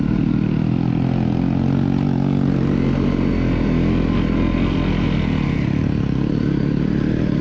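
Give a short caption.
Honda CRF250L's single-cylinder four-stroke engine running under way, its pitch rising and falling with the throttle.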